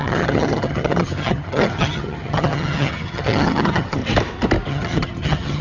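Scissors cutting the white border off a paper art print: repeated snips, with the paper strip rustling and scraping.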